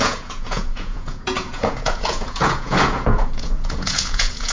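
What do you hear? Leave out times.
Hands unwrapping and tearing open an Upper Deck Trilogy hockey card box and its packs, with wrapper crinkling and tearing.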